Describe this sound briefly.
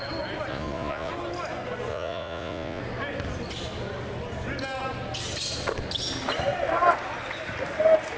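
Basketball bouncing on a hardwood gym floor during a free-throw routine, a few separate knocks, over a steady murmur of crowd voices in a large gym.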